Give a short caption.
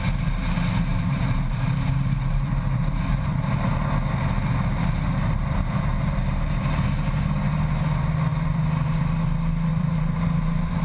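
Honda Gold Wing motorcycle engine running at a steady cruise, its pitch drifting slightly up and down with the throttle, under steady wind and road noise on the bike-mounted microphone.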